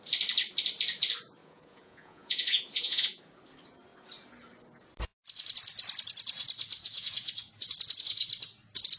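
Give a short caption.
Ciblek gunung, a mountain prinia, singing: short, rapid, high trilled phrases repeated with pauses between them.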